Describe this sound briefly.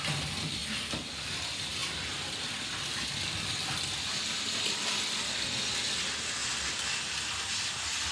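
Two robot toy snakes, a Clementoni SlitherBot and a Zuru Robo Alive, slithering over floor tiles on fresh batteries. Their motors and bodies give a steady hissing whir, with a few sharp knocks.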